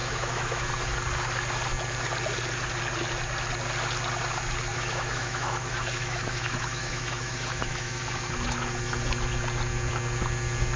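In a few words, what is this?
water pump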